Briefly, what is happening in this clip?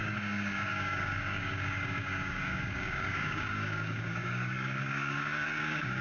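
Twin-cylinder race motorcycle's engine heard from an onboard camera at racing speed, the revs climbing and dropping sharply several times with the gear changes and falling away on braking, over steady wind rush.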